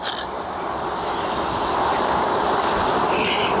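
Beehive being opened by hand: a wooden hive lid lifted off and a frame pried out with a metal hive tool, giving two brief faint scrapes, one near the start and one near the end, over a steady noisy hum that grows slowly louder.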